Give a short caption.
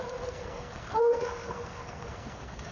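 A pack of hounds baying in long howling cries during a drag hunt.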